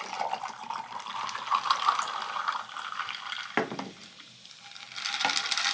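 Lemon sparkling water from a can and oolong tea from a plastic bottle being poured over ice cubes in tall glasses. There is a steady pouring sound, with a single sharp knock just before three and a half seconds in.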